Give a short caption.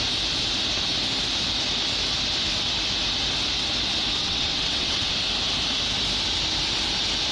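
Hanger-type shot blasting machine running with steel profiles passing through: a loud, steady hissing roar of the blast wheels and steel shot striking the parts inside the rubber-curtained chamber.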